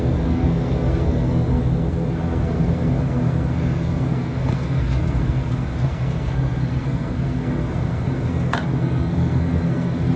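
Steady drone of an ATR 72-600's twin Pratt & Whitney PW127M turboprops and propellers, heard from inside the cabin as the airliner taxis. A single short click late on.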